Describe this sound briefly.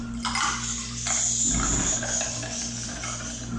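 Plastic ladle scooping iced lime water from a plastic jar and pouring it into a glass, several times: ice clinking against the ladle and jar, liquid splashing into the glass.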